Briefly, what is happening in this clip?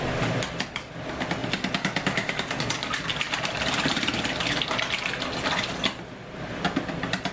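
Metal wire whisk beating barbecue sauce in a plastic bowl.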